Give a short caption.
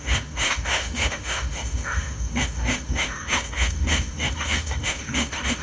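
A crayon scribbling back and forth on a colouring-book page.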